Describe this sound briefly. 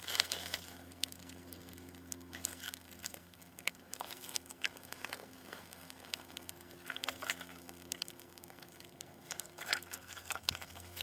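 Hands tearing and crumpling dry, papery tinder and handling split kindling, in scattered sharp scrapes and snaps.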